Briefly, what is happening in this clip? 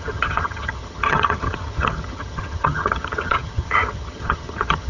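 Irregular sharp clicks and knocks recorded underwater through a camera housing inside a wire crab trap, over a low wash of water movement.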